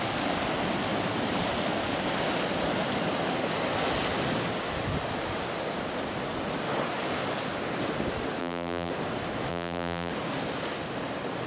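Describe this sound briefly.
Sea surf breaking and washing over a rocky shore.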